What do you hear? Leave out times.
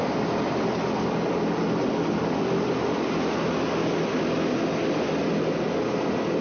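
SRN4 hovercraft's Rolls-Royce Proteus gas turbines and propellers running, heard from inside the flight deck as a loud, steady roar with a low hum underneath.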